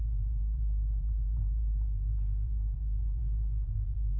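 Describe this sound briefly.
Motorboat underway: a steady, deep rumble of the boat running.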